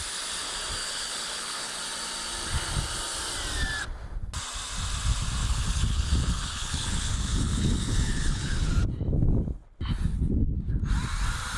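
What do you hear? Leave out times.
Power drill running in long runs while driving small rubber-gasketed roofing screws.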